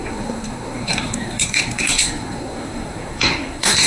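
A steel spoon clinking against a small steel bowl and small glass bowls: a few light clinks about halfway through and a louder cluster of clinks near the end.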